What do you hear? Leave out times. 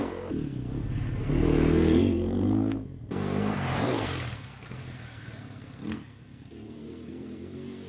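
300 cc enduro dirt bikes ridden along a rocky single-track, the engines revving up and down several times as the bikes come by, with clatter and scraping from tyres over rocks and dirt.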